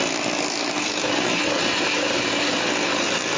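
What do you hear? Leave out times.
Electric hand mixer running steadily, its beaters churning butter and brown sugar in a stainless steel bowl.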